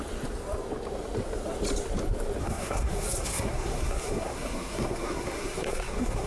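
Wind buffeting the microphone in an uneven low rumble, with a pair of sharp clicks about five and a half seconds in.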